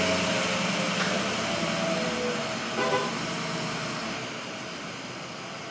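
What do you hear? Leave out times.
Tow truck engine running as it pulls away with a sedan raised on its wheel lift inside a parking garage, the sound fading as the truck drives off.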